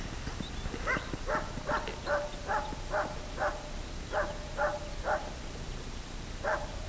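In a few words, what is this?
dog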